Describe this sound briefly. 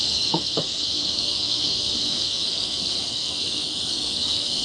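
Cicadas calling in a loud, steady, high-pitched chorus that does not let up.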